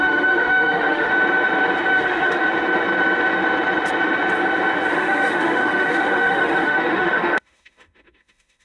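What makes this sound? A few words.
milling machine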